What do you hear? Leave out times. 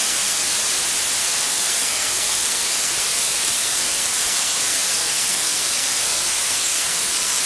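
Loud, steady static hiss like white noise, harsh and brightest in the high end, with no change through its length.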